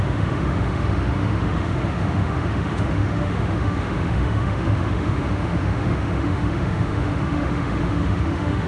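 Steady flight-deck noise of a Boeing 787 on short final approach: a low, even rumble of airflow and engines with no sudden events.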